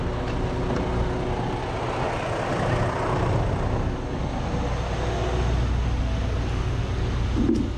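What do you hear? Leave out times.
Semi truck's diesel engine idling steadily, a constant low hum with a faint steady tone above it and a few light knocks.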